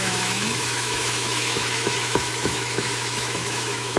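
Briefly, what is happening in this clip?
Onions, garlic and tomatoes sizzling in hot oil in a metal pot while a wooden spatula stirs them, with frequent light clicks and scrapes of the spatula against the pot: sautéing the base for a sinigang.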